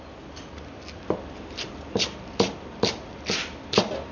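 Chef's knife slicing a leek stalk on a plastic cutting board: a steady rhythm of crisp cuts, each ending in a knock of the blade on the board, a little over two a second, starting about a second in.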